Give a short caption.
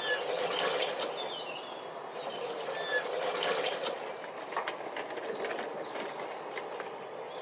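Birds chirping and singing.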